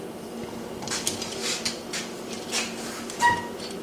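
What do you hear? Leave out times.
A small metal bar clamp being handled and fitted onto a wooden joint on a workbench: a string of short clicks and scrapes.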